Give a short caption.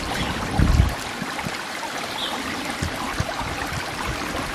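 Stream water trickling steadily.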